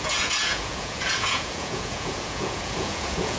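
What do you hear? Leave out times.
Hard objects clinking and clattering off to the side.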